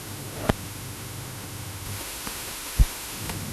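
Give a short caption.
Steady hum and hiss of an old film soundtrack's background noise.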